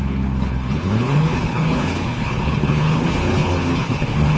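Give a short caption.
Suzuki 4x4's engine revving up and down again and again as it crawls a steep rocky climb.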